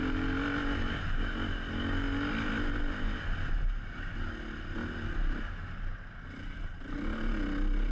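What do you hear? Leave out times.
2006 Beta RR450 four-stroke single-cylinder dirt bike engine heard on board, revving up and down again and again as the throttle is opened and closed on the trail, over a heavy low rumble.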